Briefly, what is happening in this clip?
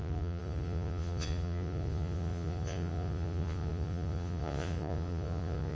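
Steady low hum in a small café room, with scattered clinks and knocks of a metal pour-over kettle and glassware being handled on the counter.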